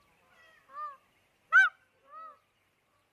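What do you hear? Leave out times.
Indian peafowl giving a series of short honking calls, irregularly spaced.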